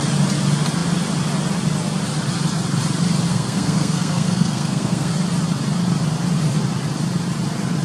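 Steady outdoor background noise: a low rumble with a hiss above it and no distinct events.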